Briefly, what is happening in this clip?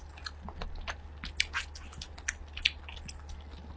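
Close-up eating sounds: a person biting and chewing seafood meat in garlic butter sauce, with many small wet mouth clicks and smacks.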